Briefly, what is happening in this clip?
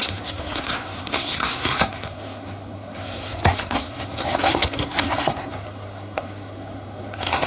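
Paper pages of a handmade junk journal being turned and handled: irregular bursts of rustling and crinkling, with a few sharp taps.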